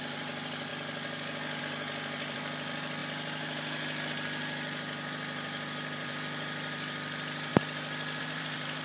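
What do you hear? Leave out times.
1962 Farmall 140's four-cylinder engine idling steadily. One sharp click sounds late on.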